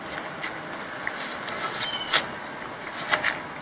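Hands handling a barked yew wood stave: dry scraping and rustling against the bark, with a few sharp clicks, the sharpest a little past halfway.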